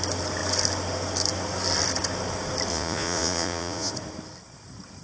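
Water swishing and sloshing as a sculling oar is worked back and forth at a sailboat's stern, in short repeated swishes over a steady low hum. It drops much quieter about four seconds in.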